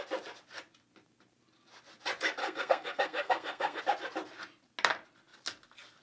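Fine-toothed razor saw cutting back and forth through the wooden hinge hard point of a balsa RC airplane elevator, at about six quick strokes a second, in two runs with a short pause between. A single sharp crack follows about five seconds in.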